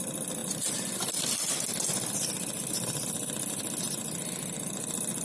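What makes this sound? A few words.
hot air engine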